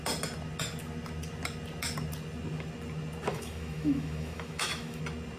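Spoon and chopsticks clinking and scraping against a ceramic plate while eating, about six sharp clinks spread over several seconds.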